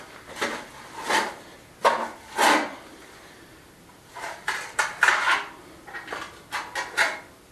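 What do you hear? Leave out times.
A trowel scooping lime mortar from a plastic builder's bucket and scraping it onto the base of a wall: irregular scrapes and clacks.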